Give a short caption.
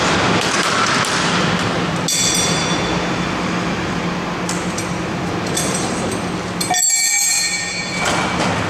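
Aluminium-alloy roller shutter door being worked by hand: the slats rattle and clatter as the curtain runs along its guides, with metallic clinks and knocks.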